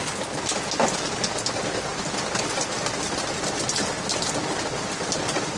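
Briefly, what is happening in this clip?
Light rain falling and dripping as a steady hiss scattered with small ticks of drops.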